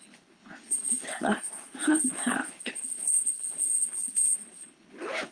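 Cloth and yarn rustling as a sock on double-pointed needles is handled and put into a red fabric project bag, a run of short scrapes through the middle, with some low murmuring.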